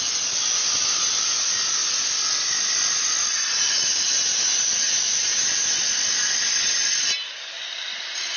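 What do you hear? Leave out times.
Handheld angle grinder cutting score lines into a concrete block: a loud, steady, high-pitched grinding whine.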